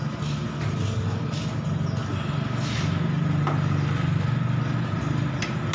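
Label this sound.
engine hum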